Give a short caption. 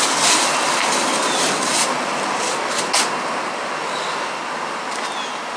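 A passing vehicle.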